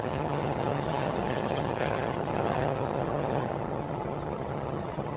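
Boeing 747-400 freighter's four jet engines running at taxi power as it lines up on the runway: a steady, even rumble with no clear whine.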